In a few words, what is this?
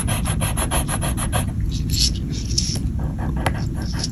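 chain on stone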